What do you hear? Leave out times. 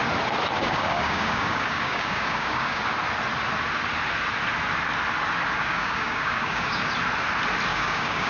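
Road traffic going by: a steady hum of passing cars.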